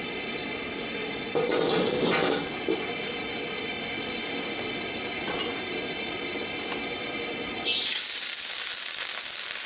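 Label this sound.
wok stir-frying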